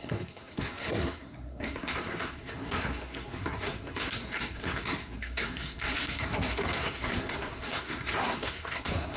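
A plastic zip-lock bag being opened and handled, its plastic crinkling, while paper sheets rustle as they are pulled out of it: an irregular run of crackles and rustles.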